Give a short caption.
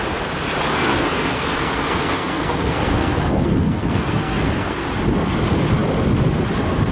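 Wind buffeting the microphone over waves washing on a beach, a steady rushing noise.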